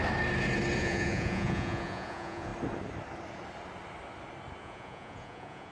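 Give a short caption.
Double-decker bus driving past close by.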